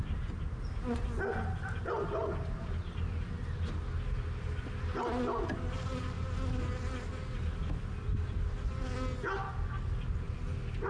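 Honeybees buzzing around an open hive, with individual bees flying close past the microphone several times as short, pitched buzzes over a steady low hum.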